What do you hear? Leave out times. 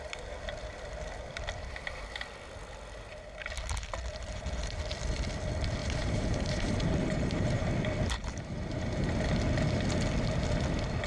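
Wind buffeting the microphone and tyre noise from a bicycle being ridden, with rattles and knocks from bumps in the surface.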